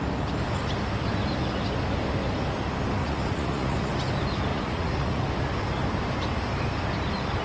TaoMi River, Puli Township - Next to the river
Bird calls, sound of water streams
Zoom H2n MS+XY